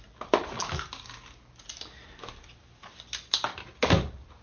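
Gear being rummaged through and handled: a string of irregular clicks, knocks and rustles, with a louder thump about four seconds in.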